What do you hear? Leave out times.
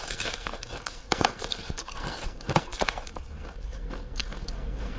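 Close-up crunching of crumbly frozen ice, bitten and chewed, mixed with a metal spoon scraping and scooping the ice in a plastic tub. The crackles come thick and irregular throughout.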